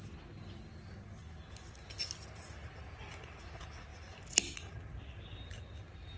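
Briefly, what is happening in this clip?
Small spring-loaded yarn snips cutting crochet yarn: a few short, sharp snips.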